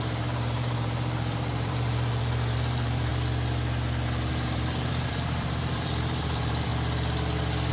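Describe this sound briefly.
Megalodon Monster Jam truck's supercharged V8 engine idling loudly as the truck rolls slowly.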